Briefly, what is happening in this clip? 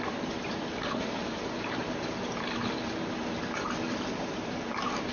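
Gasoline pouring from a plastic gas can's spout into a small engine's fuel tank.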